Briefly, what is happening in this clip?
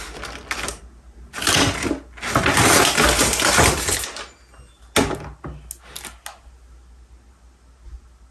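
Stiff paper shopping bag rustling and crinkling as it is handled and a plastic food tray is taken out of it, with sharp knocks as things are set down on a table.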